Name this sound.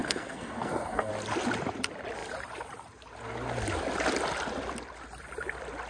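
wading water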